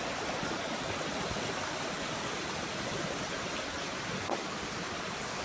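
Small river flowing: a faint, steady rush of water. One sharp click about three quarters of the way through.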